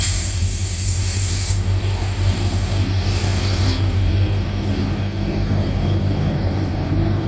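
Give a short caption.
Indian Railways diesel locomotives pulling a passenger train past at close range.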